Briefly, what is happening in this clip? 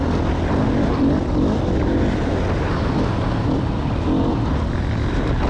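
Enduro dirt bike engine running hard on a trail, its pitch rising and falling with the throttle, heard from an onboard GoPro with frequent knocks and rattles.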